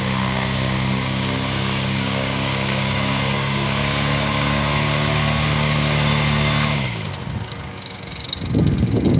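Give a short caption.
Paramotor engine and propeller running steadily at a low, even speed.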